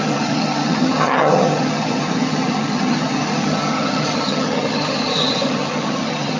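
Monarch 60-inch T-lathe (model T-48) running at high spindle speed with a steady, even hum and no gear noise. A single brief knock comes about one and a half seconds in.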